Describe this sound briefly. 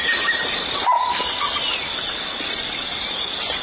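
Steady high-pitched drone of insects, with scattered bird calls over it.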